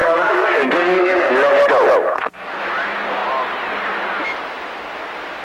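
CB radio receiver: a station's voice comes through strongly, then cuts off suddenly about two and a half seconds in as that station unkeys, leaving steady static hiss on the channel.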